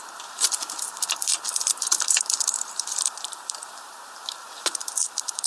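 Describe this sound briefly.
Hawfinch cracking and husking sunflower seeds in its heavy bill: a string of irregular sharp clicks and crackles, often in quick clusters.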